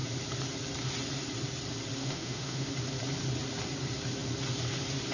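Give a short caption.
Small tangra catfish frying in a little hot oil in a kadai: a steady sizzle that starts abruptly as the fish go into the hot pan.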